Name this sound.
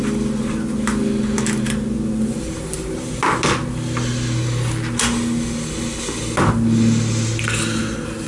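nut driver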